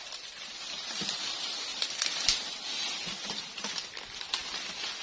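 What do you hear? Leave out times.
Leaves and branches rustling and dry leaf litter crackling underfoot as people push on foot through dense undergrowth, with scattered snaps and crunches.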